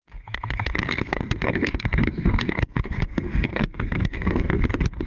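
Handling noise from a GoPro in its waterproof housing being carried and jostled: a steady low rumble with many irregular knocks and clicks, starting suddenly after a brief silence.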